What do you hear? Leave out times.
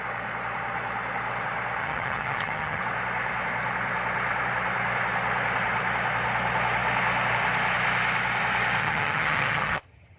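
Fast, swollen floodwater of the Nooksack River rushing, a loud steady noise with a few low thumps of wind on the microphone.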